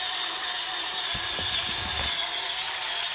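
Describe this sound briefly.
Starseeker Edge electric burr grinder running steadily, its slow-turning burrs crushing a single dose of coffee beans.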